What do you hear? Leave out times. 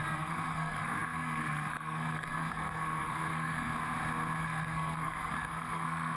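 Ski-Doo 800 two-stroke snowmobile running at speed on packed snow, heard from on board: a steady loud engine note that rises and falls a little with the throttle.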